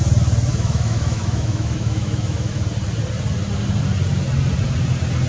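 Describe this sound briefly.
Steady engine rumble of road traffic.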